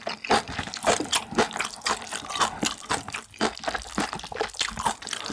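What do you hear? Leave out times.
Close-miked chewing and slurping of black bean sauce noodles and rice: a steady stream of wet smacking clicks and mouth noises.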